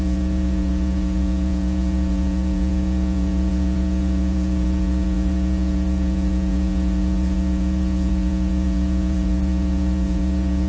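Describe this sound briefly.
Steady electrical hum with a stack of overtones over faint hiss, unchanging throughout: the noise floor of a silent film transfer, with no aircraft or other sound.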